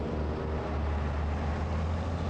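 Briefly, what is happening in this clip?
A procession of farm tractors and cars driving past one after another, their engines running.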